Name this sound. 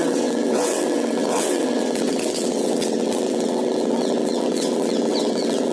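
chainsaw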